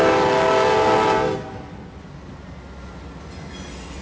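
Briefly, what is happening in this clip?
Norfolk Southern diesel freight locomotive's multi-note air horn, sounding repeatedly as a warning at a grade crossing.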